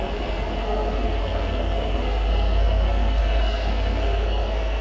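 Class 37 diesel locomotive with its English Electric V12 engine, the 'growler', running light engine at low speed with a Class 20 and a Class 66 coupled behind. Its deep engine rumble grows louder to a peak about three seconds in, then eases slightly.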